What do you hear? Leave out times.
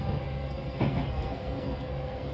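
Seibu 4000 series electric train running, heard from inside the car: a steady low rumble and hum from the motors and wheels, with occasional clicks and knocks from the wheels on the track.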